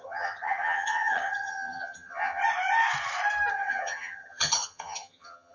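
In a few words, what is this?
rooster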